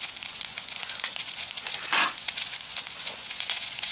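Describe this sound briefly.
Sausages frying in oil in a pan on a wood-burning tent stove: a steady high sizzle with frequent spits and crackles.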